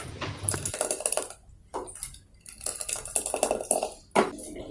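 A hand churner (mathani) spun in thick dal inside an aluminium pressure cooker, clicking rapidly against the pot in two spells, with a couple of single knocks of utensil on metal.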